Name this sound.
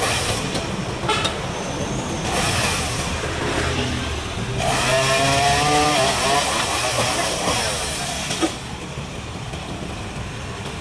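chainsaw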